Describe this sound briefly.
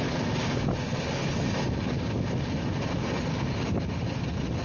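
A moving passenger train's wheels on the rails.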